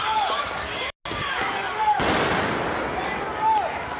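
Shouting voices, with a sudden bang about two seconds in that trails off in a noisy rush lasting about a second. The sound cuts out completely for a moment about a second in.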